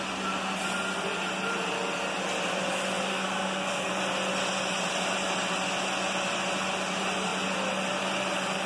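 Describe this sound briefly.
New York City subway train running through an underground station: a loud, steady rush of wheels on rails, with a constant low hum and wavering higher whines over it.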